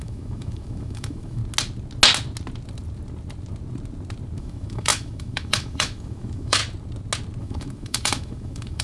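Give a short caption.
Log fire in a fireplace crackling.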